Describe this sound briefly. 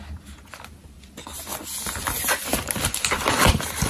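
Clear plastic packaging bag crinkling and rustling as it is handled and pulled open.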